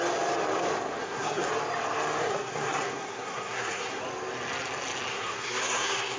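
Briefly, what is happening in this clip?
Off-road rock-racing buggy's engine running under load as it climbs over boulders, a steady drone broken by several louder revs.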